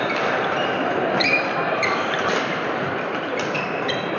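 Badminton rally: sharp racket strikes on the shuttlecock about once a second, with shoes squeaking on the court floor, over a steady hum of noise from the hall.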